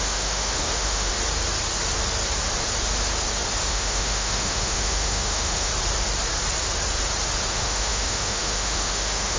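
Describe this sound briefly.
Television static from a blank channel: a steady, unbroken hiss, strongest in the high treble, with a low rumble underneath.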